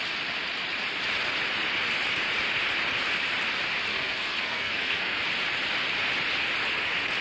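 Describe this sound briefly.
A large auditorium audience applauding, a dense, steady clapping that holds at full strength.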